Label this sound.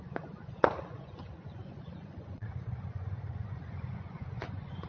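cricket bat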